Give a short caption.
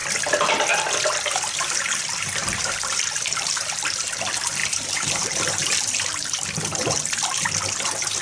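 Dishes being washed by hand in plastic basins of water: steady splashing and trickling water, with plates and bowls knocking and clinking against each other now and then.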